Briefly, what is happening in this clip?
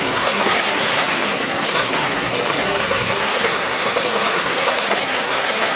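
A freight train's loaded container wagons rolling past, a steady loud noise of steel wheels on rail with a rhythmic clatter running through it.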